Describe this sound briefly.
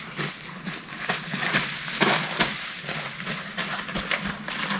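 Footsteps crunching irregularly through forest-floor litter while walking and climbing.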